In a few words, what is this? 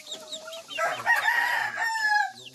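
rooster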